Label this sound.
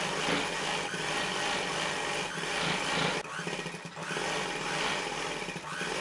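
sewing machine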